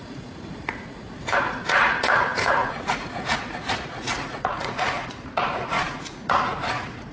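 Chef's knife cutting carrot and red bell pepper into strips on a bamboo cutting board: a steady run of sharp chops against the wood, a little over two a second, starting about one and a half seconds in.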